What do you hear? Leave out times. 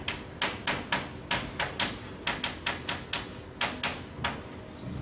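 Chalk on a blackboard as lines of characters are written.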